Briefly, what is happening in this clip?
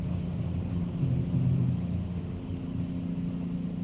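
Automatic car wash heard from inside the car.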